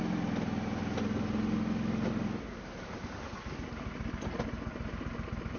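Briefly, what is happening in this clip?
Engine of an Argo HDI 8x8 amphibious ATV, a water-cooled Kohler, running steadily as the machine drives through swamp.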